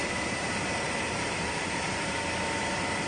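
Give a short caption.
Dry pet food extrusion line machinery running: a steady mechanical drone and hiss with a constant high tone over it.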